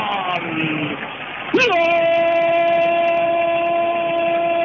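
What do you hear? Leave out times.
Spanish-language football commentator's long goal cry.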